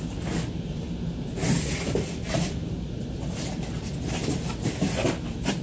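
Steady low hum with several short scratchy rustles over it, the loudest about two seconds in and again about five seconds in.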